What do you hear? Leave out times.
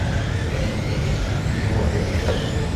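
GT12 1/12-scale electric RC cars racing on a carpet track, their motors whining up and down in pitch as they accelerate and slow.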